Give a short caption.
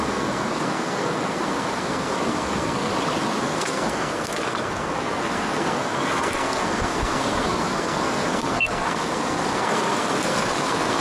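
Steady rushing of a rainforest creek flowing over rocks, with a few light, sharp clicks.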